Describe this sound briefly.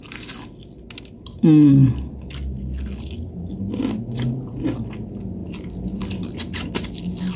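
Close-miked chewing of crispy fried chicken with its skin, wet mouth sounds broken by many sharp crunches and crackles scattered irregularly throughout.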